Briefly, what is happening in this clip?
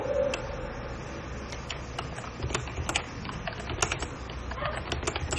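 Typing on a computer keyboard.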